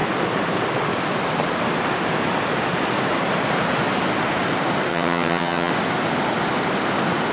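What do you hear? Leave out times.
Rushing mountain stream cascading over rocks and small waterfalls, a steady noise of water.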